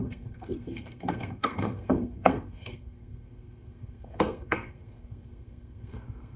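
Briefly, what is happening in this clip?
Soft clicks and knocks of the front handle of a Homelite XL chainsaw being worked loose and lifted off the saw's body.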